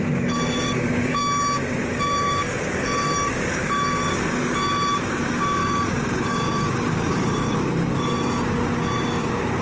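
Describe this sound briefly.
Heavy truck's reversing alarm beeping in a steady rapid train, over the diesel engine of a prime mover hauling a low-bed trailer.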